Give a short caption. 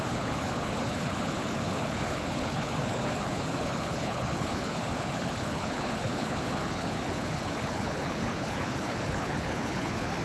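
Waterfall in full flood: a wide sheet of muddy river water crashing over rock ledges into churning rapids, a steady, loud roar.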